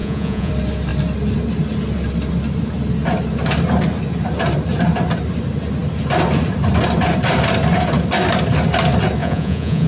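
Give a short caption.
JCB crawler excavator's diesel engine running steadily under load as it digs and swings sand.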